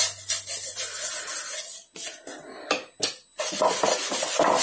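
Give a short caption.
Wad of cloth (a polishing 'muñequita') rubbing over a freshly waxed, painted wooden furniture panel, buffing the wax to a satin sheen.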